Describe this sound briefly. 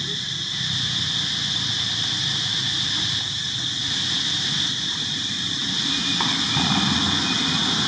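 Steady high-pitched insect drone over a low, even background rumble.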